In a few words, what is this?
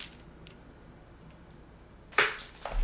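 bingo cage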